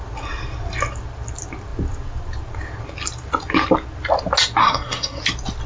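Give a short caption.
Close-miked eating sounds of a man chewing fufu with vegetable soup: irregular wet mouth clicks and smacks, a few sharper ones standing out, over a faint low hum.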